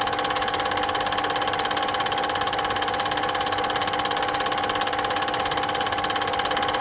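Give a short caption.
A steady machine hum made of several held tones over a faint hiss, unchanging in level, with no other events.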